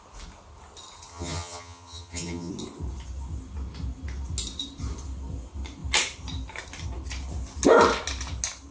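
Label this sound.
dog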